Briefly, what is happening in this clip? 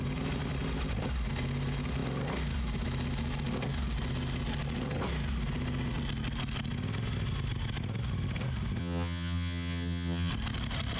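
Moto Morini Corsaro 1200's V-twin engine running through a Termignoni aftermarket exhaust, idling steadily.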